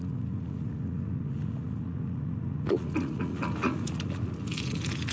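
Drinking fountain turned on: a click about three seconds in as the tap is worked, then water jetting out and spattering with a dense hiss from just before five seconds. Under it all runs a steady low hum.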